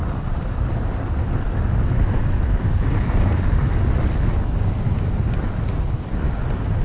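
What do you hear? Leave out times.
Wind buffeting the microphone of a camera riding on a moving road bike, a loud, steady low rumble, with a few brief clicks and rattles.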